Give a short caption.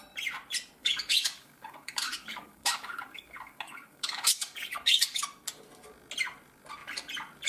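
Budgerigars chattering close up: a fast, continuous run of short chirps, clicks and squawks.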